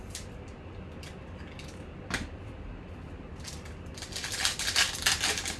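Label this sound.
card pack wrapper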